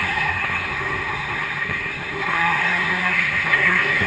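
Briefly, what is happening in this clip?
Snowmobile engine running at speed through deep powder, heard from the rider's seat.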